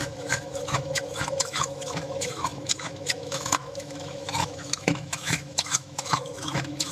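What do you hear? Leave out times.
Freezer frost crunching and crackling in quick, irregular bursts as chunks are broken off and bitten, over a steady low hum.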